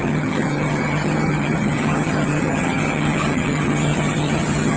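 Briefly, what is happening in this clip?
A vehicle engine running steadily with a low, even hum, most likely a fire truck's, under a loud din of voices.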